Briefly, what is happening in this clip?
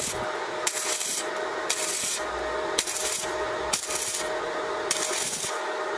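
Stick (SMAW) welding arc crackling and sizzling on 1.5 mm thin sheet steel. A steady hum comes first.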